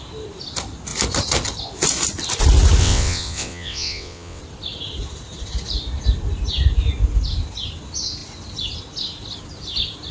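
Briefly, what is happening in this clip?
Eurasian blackbird at its nest: repeated short bursts of rapid wing flapping and rustling of twigs.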